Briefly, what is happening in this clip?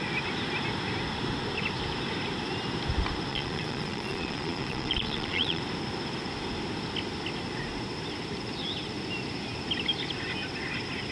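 Natural bush ambience: a steady high insect drone and a low steady hiss, with birds chirping on and off.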